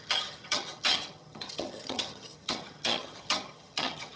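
Sharp clicks or knocks at a steady pace, about two and a half a second.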